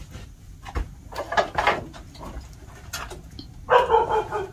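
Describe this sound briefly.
Several short animal cries.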